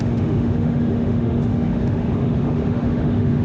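Cabin noise inside an Embraer E190 on final approach: the steady rush of airflow and the wing-mounted General Electric CF34-10E turbofans at approach power, with a steady low hum running under it.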